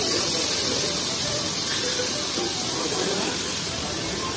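Chocolate sauce hitting a hot sizzler plate under a brownie and ice cream, sizzling loudly with a high hiss as it boils on the metal, the hiss easing off gradually.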